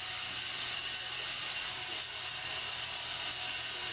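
A steady, loud rushing noise with no rhythm or breaks.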